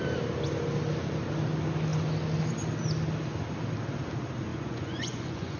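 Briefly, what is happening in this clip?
Outdoor ambience: a steady low engine-like rumble.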